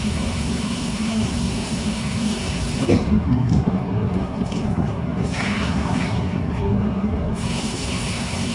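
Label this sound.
water tap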